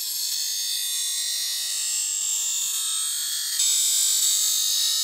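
A power tool working a steel knife blade: a steady high-pitched hiss that steps louder about four seconds in and cuts off abruptly at the end.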